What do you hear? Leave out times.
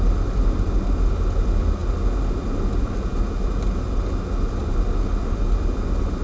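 Steady low rumble of a car driving on a snow-covered road, heard from inside the cabin through a dashcam, with a faint constant high whine over it.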